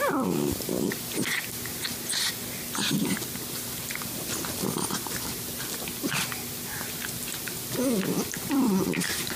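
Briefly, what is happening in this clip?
Two dachshunds play-fighting: low play-growls.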